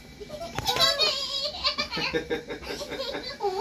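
Young children's voices chattering and giggling, high-pitched, with a single short click just under a second in.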